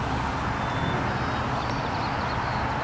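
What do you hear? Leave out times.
Steady, even outdoor noise, strongest in the low range, with no distinct calls or voices.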